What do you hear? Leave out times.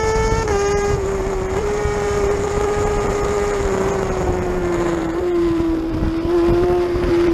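Racing superbike's engine running hard at about 10,000–12,000 rpm, heard from on board at track speed.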